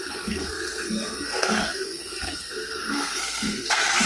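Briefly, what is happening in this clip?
Wooden spatula stirring and tossing boiled spaghetti through a wet chicken-tomato masala in a metal pot: soft wet squelching and sizzling.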